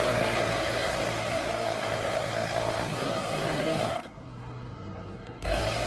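Portable tyre inflator's electric air compressor switched on and running with a steady buzz. It cuts off about three and a half seconds in and starts up again near the end.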